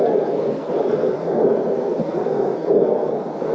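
Muffled, rhythmic noise of walking on a dirt trail with the camera carried along: footfalls and body movement pulsing at about a step and a half a second.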